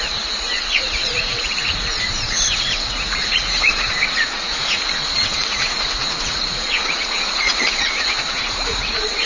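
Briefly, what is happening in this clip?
Bush ambience: insects drone steadily at one high pitch, with scattered short chirps and a low rumbling noise that comes and goes.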